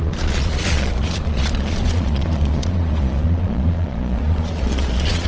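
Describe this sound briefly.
Plastic courier parcel bag crinkling and rustling in several bursts as it is handled.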